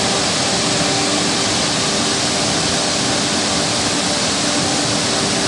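Waterfall: water cascading down rock into a pool, a steady, even rush.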